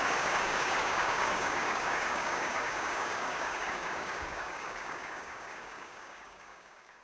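Audience applause after the closing punchline of a comic monologue. It holds steady, then fades out over the last few seconds as the recording ends.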